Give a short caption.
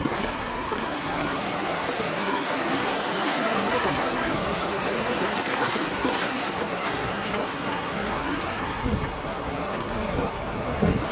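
Rushing water of a shallow river riffle around a kayak, with the splashes of double-bladed paddle strokes. Wind buffets the microphone in irregular low rumbles.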